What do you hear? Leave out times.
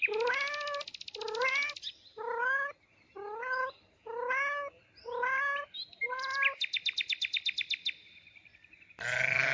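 A series of animal calls: several long, loud, pitched cries that rise and fall.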